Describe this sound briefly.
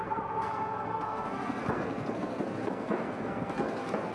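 Rapid, continuous popping of several paintball markers firing, with voices shouting at times over the shots.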